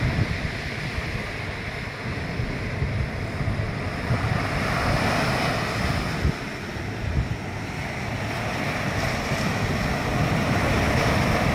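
Ocean surf breaking and washing up a sand beach, with wind buffeting the microphone. The wash swells up about halfway through and again near the end.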